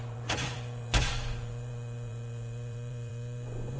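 Steady electrical hum with several low, evenly spaced overtones, broken by three sharp knocks within the first second and a bit. It is the noise left at the tail end of a rock recording once the playing has stopped.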